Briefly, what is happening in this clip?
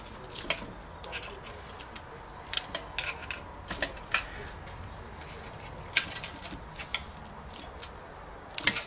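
A screwdriver prying and scraping at the differential in a BE4 gearbox bellhousing, making irregular metal clicks and scrapes as the diff is worked loose.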